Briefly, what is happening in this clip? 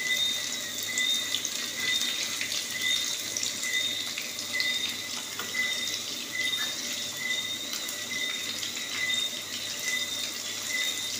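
Chicken wings frying in hot oil in a frying pan.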